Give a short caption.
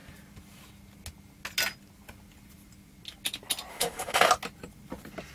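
Small objects and tools being handled on a workbench.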